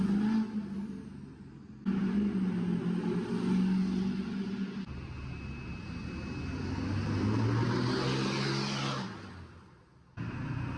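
Lifted pickup truck engines driving past one after another, revving up and easing off, with a strong rev build-up about two-thirds of the way in. The sound breaks off and jumps abruptly twice where separate clips are joined.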